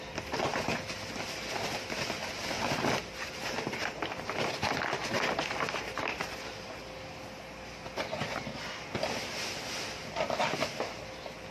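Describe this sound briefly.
Brown paper bag crinkling and rustling in irregular bursts as cats shift under it and paw at it, with a few sharper crackles.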